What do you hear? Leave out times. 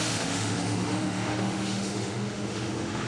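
Two drag-race cars' engines running at the starting line.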